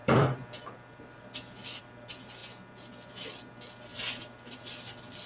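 A plastic bottle set down on a tabletop with one sharp knock, then a run of soft scraping and crinkling strokes as clear gesso is worked over the painting with a palette knife and wax paper.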